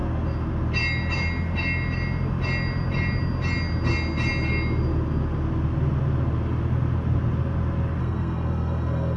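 Small truck's engine running steadily, driving the hydraulics of a Unic mini crane as it handles a load. About half a second in, a quick run of high, evenly pulsed beeps, two or three a second, sounds for some four seconds and then stops.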